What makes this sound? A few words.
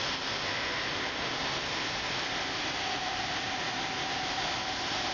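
background noise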